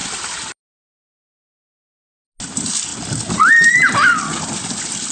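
Children splashing water in an inflatable paddling pool, with one short high-pitched squeal from a child about three seconds in. The sound cuts out completely for about two seconds near the start.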